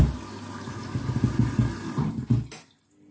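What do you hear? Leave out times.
Front-loading washing machine on a rinse cycle, its turning drum sloshing water and thick washing-up-liquid suds, with a few heavier splashes and thumps.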